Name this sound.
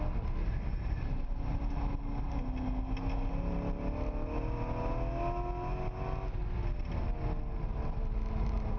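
car engine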